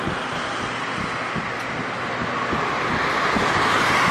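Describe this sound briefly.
Steady road traffic running past.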